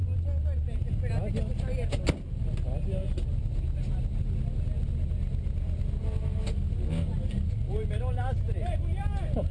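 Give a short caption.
The engine of a 1979 Volkswagen Golf GTI race car idling steadily, heard loudly from inside the car.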